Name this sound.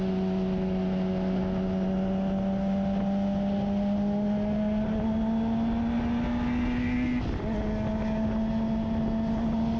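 motorcycle engine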